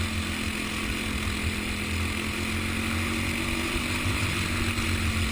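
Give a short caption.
Racing go-kart engine recorded from the kart's onboard camera at full race pace.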